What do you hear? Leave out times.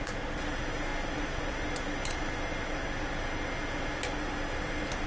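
Scattered small, sharp clicks and ticks of a graphics card's plastic fan shroud, metal heatsink and a screwdriver being handled during reassembly, about eight in all, over a steady faint hiss.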